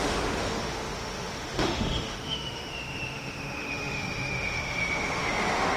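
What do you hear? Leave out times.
Aerial fireworks.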